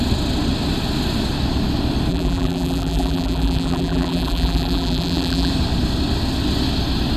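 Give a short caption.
Diesel engine of an Ammann ASC100 single-drum soil compactor running steadily as the roller drives over gravel aggregate.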